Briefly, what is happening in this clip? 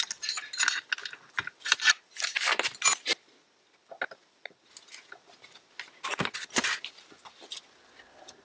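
Metal clinking, rattling and scraping as a gearbox shift housing and its steel shaft are handled on a wooden bench.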